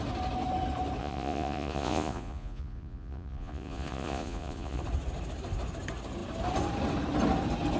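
Remote-controlled tracked flail mower driving on its electric track motors and worm-gear reducers, the petrol engine not yet running: a steady motor whine for about two seconds, a quieter spell, then the whine again from about two-thirds in, rising briefly in pitch as it sets off.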